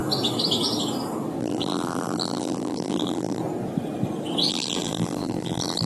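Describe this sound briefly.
European goldfinch singing: phrase after phrase of rapid, high twittering with short pauses between.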